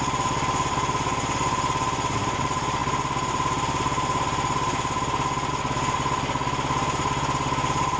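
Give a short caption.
Woodland Mills HM122 portable bandsaw mill running steadily as its band blade cuts through a log, the engine holding an even pitch with a steady high whine over it.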